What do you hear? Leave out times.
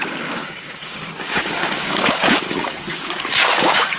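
Rubber boots and rubber rain pants wading in muddy water: sloshing, trickling and small splashes.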